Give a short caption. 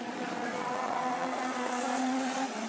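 Several four-cylinder dirt-track race cars racing as a pack. Their engines overlap, each one rising and falling in pitch as it revs up and lifts off through the bends.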